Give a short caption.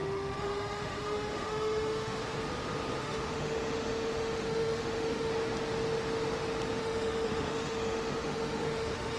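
Czech Railways (ČD) electric locomotive and its coaches arriving slowly at an underground platform, growing louder as it nears.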